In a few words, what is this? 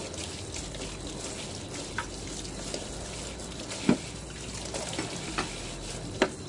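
kitchen tap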